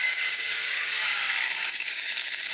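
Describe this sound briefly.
Single-cylinder two-stroke petrol engine of a 2.5 hp hand-held earth auger running steadily under load as its 30 cm bit bores into dry, hard soil.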